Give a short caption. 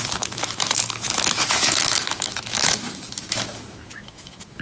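Plastic wrapper of a Topps baseball card pack crinkling and tearing as it is ripped open and the cards are slid out.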